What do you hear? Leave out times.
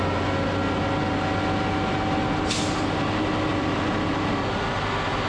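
Concrete mixer truck's diesel engine running steadily with a deep hum as the truck moves slowly along the street.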